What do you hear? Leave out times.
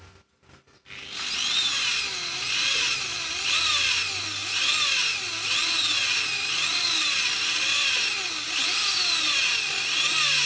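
Electric drill boring into a steel frame.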